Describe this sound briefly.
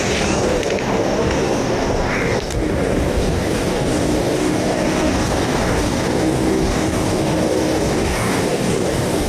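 Steady wind and wave noise with a distant engine's even drone.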